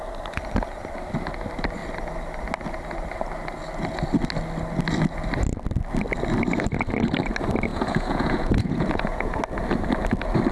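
Stream water flowing over a gravel and cobble bed, heard with the microphone underwater: a steady rushing wash with scattered sharp clicks and taps throughout.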